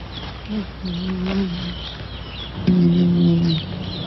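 Songbirds chirping steadily in woodland, with a man humming a slow tune in a few held low notes, the loudest about three seconds in.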